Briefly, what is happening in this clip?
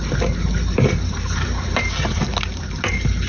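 Cutlery and dishes clinking.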